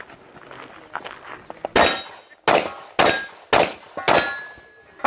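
A string of handgun shots, about one every half second, starting about one and a half seconds in. After the last shots steel targets are heard ringing.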